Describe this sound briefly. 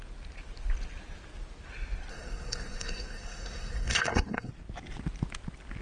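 Water sloshing and gurgling around an action camera as it dips in and out of the surface in shallow water.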